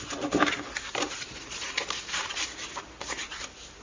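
Paper sticker sheets rustling and sliding against each other as they are handled and shuffled, with a string of light, scattered rustles and taps.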